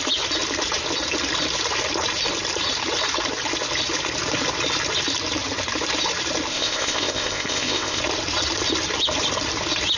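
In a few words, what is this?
finch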